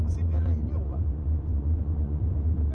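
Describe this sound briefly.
Steady low rumble of a moving car heard from inside the cabin: road and engine noise, loud throughout.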